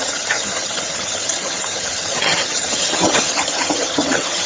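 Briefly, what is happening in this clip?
Hands mashing boiled potatoes with spices in a steel bowl: irregular clicks and taps against the bowl.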